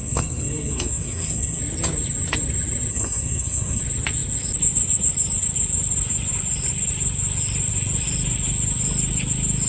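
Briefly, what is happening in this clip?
A steady high-pitched insect drone over a low rumble.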